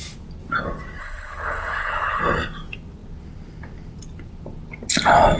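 Soft breathy exhale lasting about two seconds, then a faint click, then a short, louder breath just before speaking.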